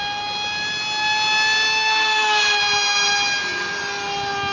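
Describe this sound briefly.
Tiny 8 mm electric motor driving a direct-drive prop on a micro foam delta wing RC plane.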